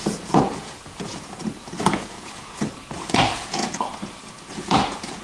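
Plastic eyeglass holder and its mounting clips being pushed up into the headliner holes, knocking and clicking: four sharper clicks about a second and a half apart among softer taps.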